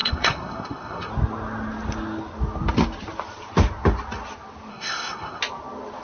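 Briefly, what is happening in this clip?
Footsteps and knocks on the floor and fittings of a horse trailer's living quarters as someone steps inside: about six sharp knocks spaced irregularly.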